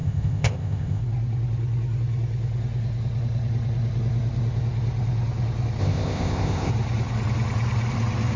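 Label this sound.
truck engine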